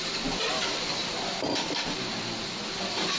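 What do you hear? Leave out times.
Ramen kitchen at work.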